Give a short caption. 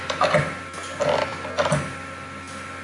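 A few faint, sharp computer-mouse clicks.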